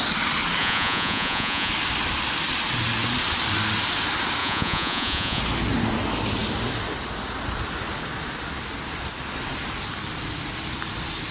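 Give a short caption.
Car tyres hissing on a wet road as several cars pass one after another, each a swell of spray hiss that falls in pitch as it goes by.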